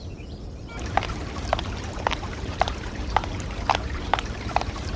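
Footsteps on a hard floor, starting about a second in and going on at an even pace of about two steps a second, each step a short sharp click.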